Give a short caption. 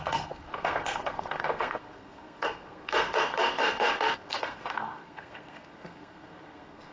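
Dishes and metal utensils being handled: a series of sharp clicks, knocks and clinks.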